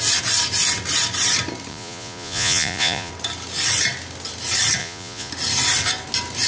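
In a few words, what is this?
file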